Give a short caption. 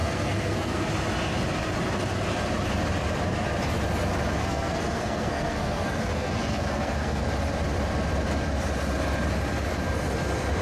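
A freight train rolling past, a steady rumble and clatter of wheels and cars.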